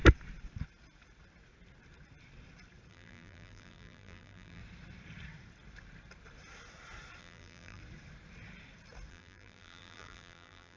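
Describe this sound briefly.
Sea water lapping and splashing around a stand-up paddleboard, faint and steady, with brief swells.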